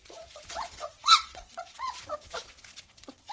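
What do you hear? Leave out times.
Young puppies whimpering and squealing. First comes a string of soft, high squeaks.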